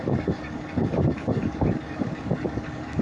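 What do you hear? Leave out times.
Heavy diesel earthmoving machinery running at idle.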